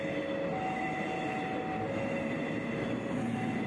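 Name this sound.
train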